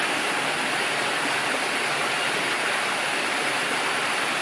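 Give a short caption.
Running water of a small aviary stream, a steady even rush with no change throughout, and a faint low hum under it for much of the time.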